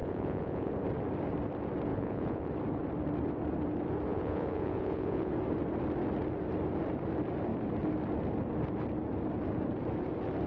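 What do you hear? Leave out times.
Mercury 100 hp two-stroke outboard running at speed on a planing speedboat, with wind rushing over the microphone and water rushing under the hull.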